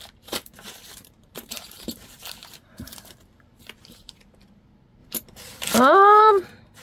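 Packets of beads rustling and crinkling in short scattered bursts as they are sorted through in a search. Near the end, a short rising hum from a woman's voice.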